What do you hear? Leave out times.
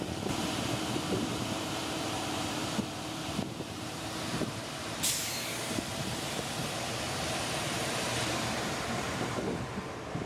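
JR Freight EF210 electric locomotives standing with their equipment running, a steady hum and noise, with scattered light knocks.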